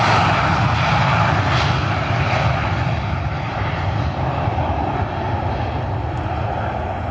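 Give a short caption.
Airbus A321 jet airliner on its takeoff roll and climb-out.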